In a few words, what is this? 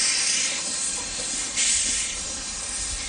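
steam locomotive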